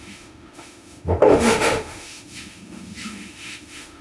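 Hands rubbing flour along a wooden rolling pin, a soft scratchy rubbing. About one and a half seconds in there is one much louder, short sound.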